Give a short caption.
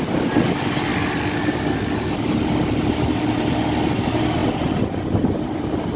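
Busy city street traffic heard from a moving vehicle: a steady drone of engines and road noise.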